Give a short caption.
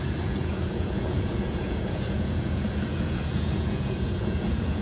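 Freight train's hopper and tank cars rolling past a grade crossing: a steady low rumble of steel wheels on the rails, heard muffled from inside a car.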